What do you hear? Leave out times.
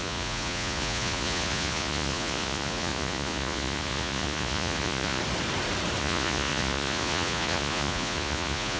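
Steady rushing hiss of rain and flash-flood water running over the road, with tyres going through the standing water, heard from inside a car.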